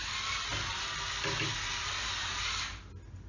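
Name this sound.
spin duster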